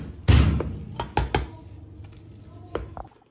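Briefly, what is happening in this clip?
Wire potato masher thudding and knocking against a steel pot while mashing boiled potatoes.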